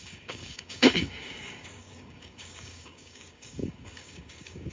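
Aerosol spray-paint can hissing, the spray stream broken by frequent short gaps. A brief loud thump about a second in, with a couple of softer low bumps near the end.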